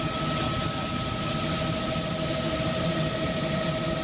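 Helicopter cabin noise in flight: a steady low rumble from the rotor and engine with a constant high whine.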